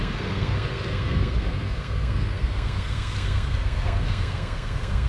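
Steady low rumble and hiss of wind-like noise on a microphone held close, with no clear animal calls.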